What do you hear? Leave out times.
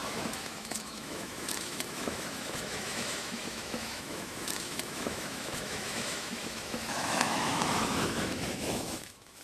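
Clear plastic stretch wrap being pulled off its hand roll and drawn taut around trees, a continuous crackling, tearing hiss of the film peeling from the roll.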